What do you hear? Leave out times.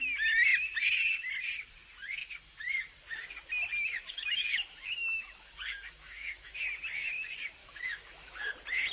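A chorus of many small birds chirping and twittering over one another: dense, short rising and falling calls.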